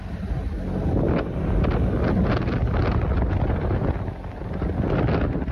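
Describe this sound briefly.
Wind buffeting the microphone from a moving vehicle, over its engine and road noise.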